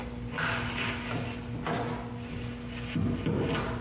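Circular saw's rubber power cord being handled and drawn through the hands, with soft rubbing and light knocks; two sharper knocks come close together near the end.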